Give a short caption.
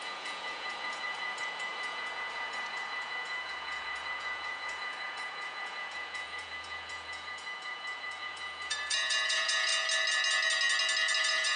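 Mechanical bells of an automatic half-barrier level crossing ringing with rapid, steady strokes as the warning runs and the barriers lower.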